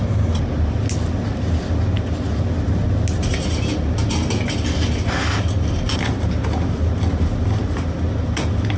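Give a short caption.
Thin wire mesh and a tin disc being handled and pushed together on a steel bench: a light rustling scrape and a few sharp metal clicks over a steady low hum.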